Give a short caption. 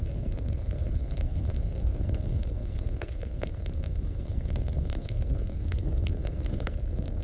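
Outdoor nature-sound ambience: a quick, repeating high chirp over a low rumble, with scattered clicks throughout.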